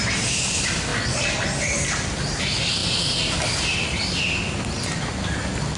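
Outdoor forest ambience: a steady low background hum with faint, scattered high chirping calls.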